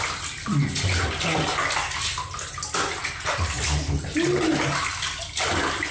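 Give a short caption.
Shallow bathwater sloshing and splashing in a bathtub as a wet cloth scrubs a hairless cat standing in it.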